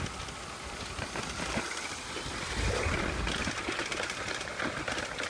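Outdoor street ambience on a handheld phone being carried while walking: a low rumbling noise that swells louder about two and a half seconds in, with scattered light ticks.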